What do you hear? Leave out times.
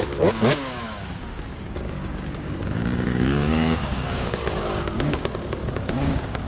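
Dirt bike engine revving as it rides away up the track.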